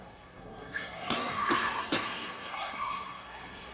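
Three sharp smacks in quick succession in a wrestling ring, about 0.4 s apart, a little over a second in. Voices shout over them.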